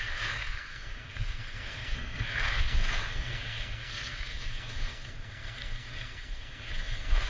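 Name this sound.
skis on snow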